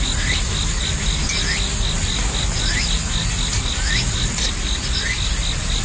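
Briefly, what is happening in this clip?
Crickets and other insects calling in a chorus: a steady high-pitched drone and a fast, even pulsing trill.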